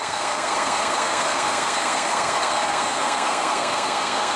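Diesel railcar's engine running steadily, a constant rumble without changes.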